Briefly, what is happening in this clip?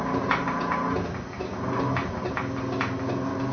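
Radio-controlled monster truck's electric motor and drivetrain running with the wheels off the ground.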